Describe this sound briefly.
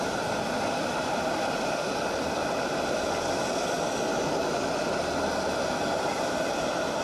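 Steady road traffic noise.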